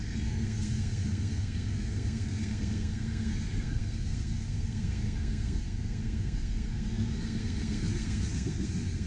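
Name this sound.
freight train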